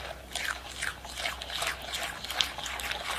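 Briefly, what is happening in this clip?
Silicone spatula stirring granulated sugar into a soft creamy mixture in a glass bowl.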